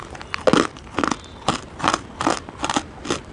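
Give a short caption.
Close-miked crunching and chewing of hard, dry clay lumps.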